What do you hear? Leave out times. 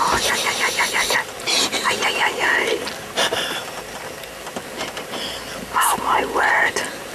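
People whispering in hushed voices, a few short phrases with pauses between them.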